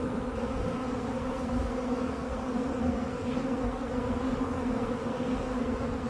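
A swarm of honeybees buzzing in the air, not yet settled and looking for a place to cluster: a steady, unbroken drone of many bees.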